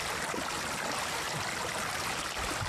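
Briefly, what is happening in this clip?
Shallow floodwater splashing and trickling as hands grab at catfish in it.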